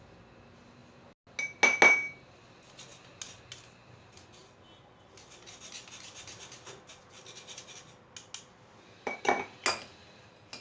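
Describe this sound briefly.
Metal spoon scraping cocoa powder through a small stainless-steel mesh sieve, a fine scratchy rubbing, with sharp metal clinks of spoon on sieve.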